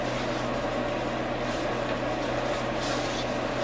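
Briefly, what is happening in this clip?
Brush swishing in repeated soft strokes as linseed oil is spread over a cedar plank canoe hull, over a steady low hum.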